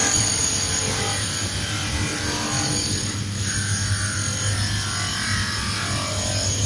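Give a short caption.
A power tool used in shop renovation works in bursts: a few short runs.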